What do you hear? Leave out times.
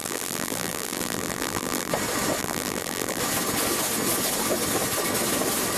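Air spray gun hissing steadily as it sprays primer onto bare sheet-metal panels, with a faint steady whine under the hiss.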